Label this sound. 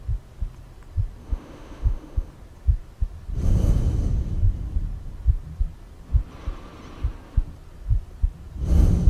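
breathing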